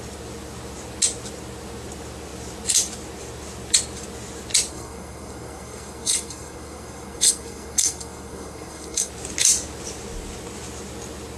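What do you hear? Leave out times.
Scissors snipping through the backing of faux fur fabric.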